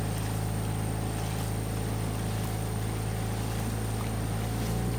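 Motorboat engine running with a steady low drone.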